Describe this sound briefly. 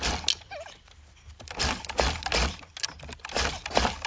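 Small outboard motor being pull-started.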